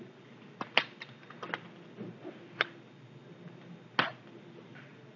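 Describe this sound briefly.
Toy car track pieces being handled and fitted together: about eight sharp, scattered clicks and clacks.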